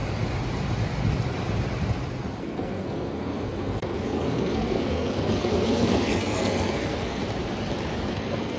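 Lionel O gauge toy trains running on tubular metal track: a steady rolling rumble of metal wheels on rail as passenger cars pass close by, swelling about five to six seconds in.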